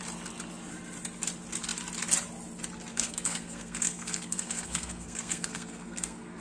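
Butter paper crinkling and crackling in irregular small clicks as a rolling pin is pushed over dough sandwiched between two sheets, over a faint steady hum.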